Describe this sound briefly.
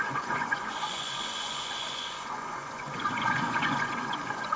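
Scuba diver breathing underwater through a regulator.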